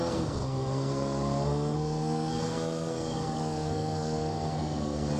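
Polaris Indy Lite 340 snowmobile's two-stroke engine running under load at steady revs; its pitch drops about half a second in and then holds lower. The sled is losing power, which the rider wonders is a failing ignition coil.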